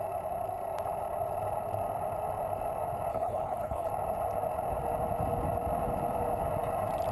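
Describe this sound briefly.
Riding noise from a mountain bike rolling along an asphalt street.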